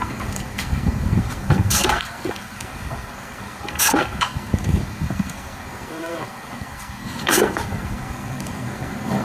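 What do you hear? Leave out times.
Hot cast-lead ingots being quenched in a plastic bucket of water, clinking against one another and the bucket as they go in and are handled with tongs.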